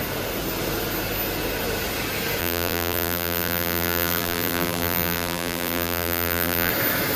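Dyson Airblade hand dryer running: a steady, loud rush of air with a thin high-pitched whine from its motor.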